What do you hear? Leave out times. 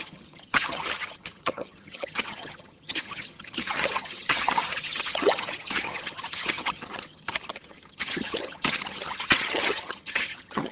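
Recording of a man wading through floodwater: his legs slosh and splash through the water step after step in an irregular run.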